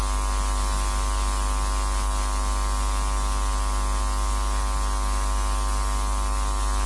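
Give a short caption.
Steady low electrical hum with a buzz of even overtones above it; nothing else stands out.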